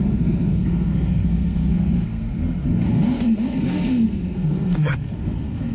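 Motorcycle engine running at a steady pitch, then revved up and down a few times partway through, with another falling rev near the end.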